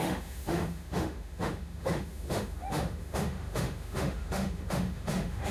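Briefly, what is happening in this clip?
Steam locomotive pulling away with a train.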